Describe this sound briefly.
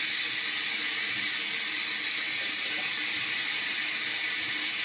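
Steam locomotive hissing steam, heard from the cab footplate: a loud, steady hiss that does not change.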